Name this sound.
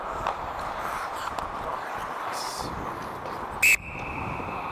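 whistle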